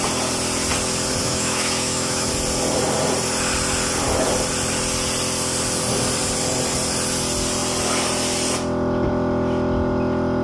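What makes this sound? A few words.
spray gun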